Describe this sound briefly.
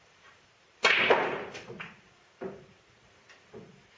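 Snooker balls being played: the cue tip striking the cue ball and balls clicking against each other, a cue lying on the table and the cushions, making a run of sharp knocks.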